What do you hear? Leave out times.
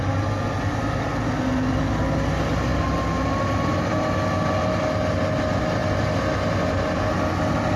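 Putzmeister 42 truck-mounted concrete boom pump running.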